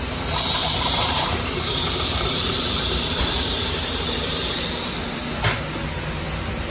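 Water running from a commercial sink faucet into a stainless steel basin and down the drain: a steady splashing hiss, flushing through a newly installed grease interceptor to test it. A single sharp knock sounds about two-thirds of the way through.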